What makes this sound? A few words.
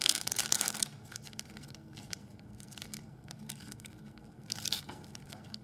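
paper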